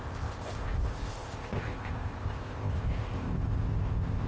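Paint roller rolling floor coating across a trailer's wooden floor, over a low steady rumble, with a faint tick about two seconds in.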